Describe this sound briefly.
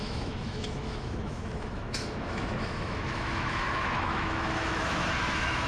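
Wind rumbling on the microphone and road noise while moving along a road, with a van coming up from behind.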